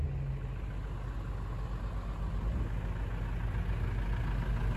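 A heavy truck's diesel engine idling steadily, a low even hum that grows a little louder toward the end.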